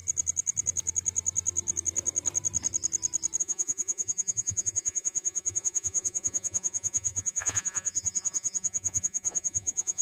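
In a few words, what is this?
cricket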